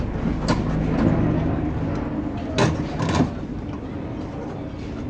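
Clicks and knocks of hoses and the plastic air-filter housing being handled in a car's engine bay, loudest twice about two and a half seconds in.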